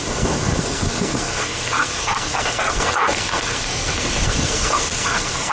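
Dogs panting in short breathy puffs, the loudest about three seconds in.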